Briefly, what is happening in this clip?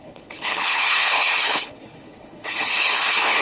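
Freshly sharpened vintage Clyde Cutlery chef knife slicing down through a hand-held sheet of newspaper.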